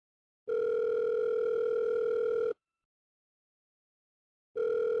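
Telephone ringing: two long rings of about two seconds each, a steady pulsing tone, with the second ring beginning near the end.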